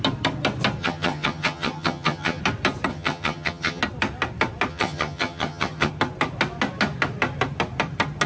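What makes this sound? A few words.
spatula on griddle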